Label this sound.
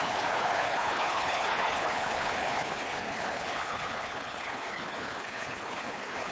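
applause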